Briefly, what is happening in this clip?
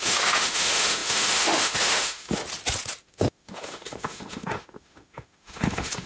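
Plastic packaging bag crinkling and rustling as it is pulled off a boxed printer.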